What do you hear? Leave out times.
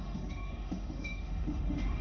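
A CSX freight train rolling past with a heavy rumble and the clack of wheels over rail joints.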